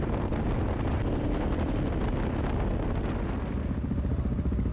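Dirt-bike engine running under way, with wind buffeting the microphone.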